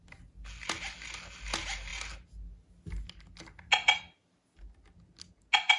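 Fingers rubbing, tapping and pressing the plastic shell of a Hasbro I-Dog robot dog toy: a longer scrape about half a second in, then scattered clicks and short scrapes as the button on its back is pressed.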